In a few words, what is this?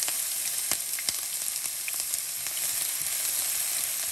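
frying onion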